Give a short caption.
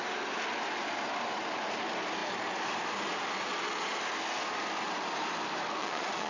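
A field of dirt-track stock cars racing at speed, many engines running together as one loud, steady sound.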